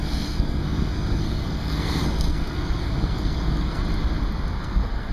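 Cabin noise of a Chevrolet vehicle driving on a street: a steady low engine and road rumble with some wind noise.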